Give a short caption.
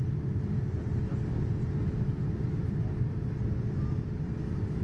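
Steady cabin noise of a Boeing 787-9 in flight, heard inside the cabin: a dense low rumble of its Rolls-Royce Trent 1000 engines and the airflow, with a faint steady hum above it.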